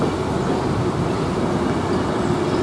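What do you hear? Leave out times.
Passenger train running slowly across the level crossing.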